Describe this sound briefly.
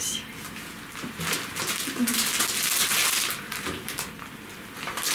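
Plastic packaging and a thin plastic shopping bag rustling and crinkling as groceries are handled: softer crinkles of a plastic-wrapped napkin pack first.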